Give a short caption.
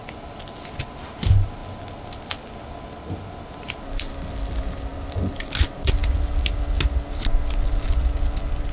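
Mashed potato being squeezed from a piping bag onto parchment paper: soft squishing, with the bag rustling and small clicks.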